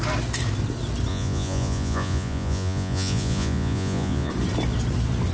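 Scattered light rustles and a few sharp clicks over a steady low rumble.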